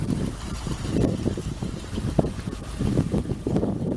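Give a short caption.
International 446 V8 engine of a 1981 International F1924 grain truck running.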